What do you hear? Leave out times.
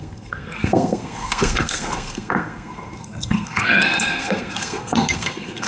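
People eating crispy fried chicken and tteokbokki close to the microphone: crunching bites and chewing, with scattered clicks of chopsticks on bowls.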